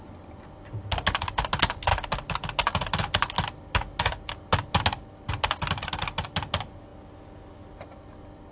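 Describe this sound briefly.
Computer keyboard typed fast and hard.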